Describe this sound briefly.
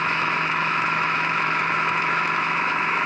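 Motorcycle under way at a steady speed: its engine running with a steady note that drifts only slightly, mixed with wind and road noise.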